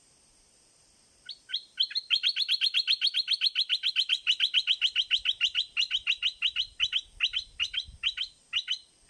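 Bulbul calling: a long, fast run of sharp, downward-sweeping notes, about eight a second, starting a second in, then slowing and breaking up before it stops near the end.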